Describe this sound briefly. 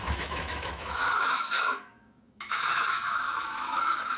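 A wooden 2x4 screed board dragged and worked back and forth across wet concrete, a fast rasping scrape as the overfilled top is struck off level.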